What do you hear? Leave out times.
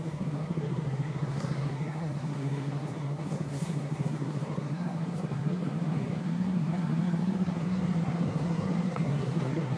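Steady running of a truck engine towing a line of four-wheelers through deep floodwater.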